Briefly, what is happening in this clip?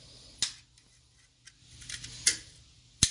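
Utility knife blade cutting and scraping small plastic vanes flush on a black plastic active grille shutter motor case: a run of irregular sharp clicks and short scrapes.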